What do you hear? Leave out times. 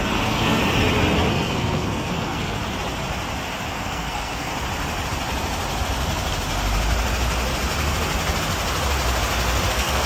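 Water pouring in wide sheets over the stone lips of a wall fountain into its basin.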